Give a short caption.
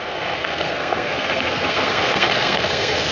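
Ford F-250 Tremor pickup rolling along a dirt road: a steady rushing road noise with scattered small crackles of gravel under the tyres, slowly growing louder.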